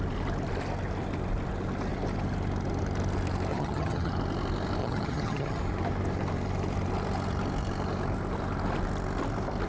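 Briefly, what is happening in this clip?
A small boat's motor running steadily on the river.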